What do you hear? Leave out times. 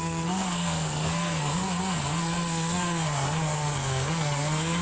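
Gas chainsaw running at high revs while cutting into the trunk of a dead pine.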